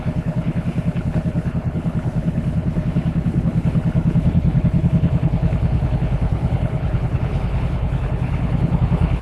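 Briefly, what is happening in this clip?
Motorcycle engine idling with a steady, even pulse.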